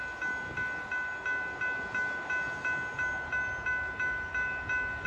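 Railroad crossing warning bell ringing at about three strikes a second, over a low rumble; the bell stops near the end.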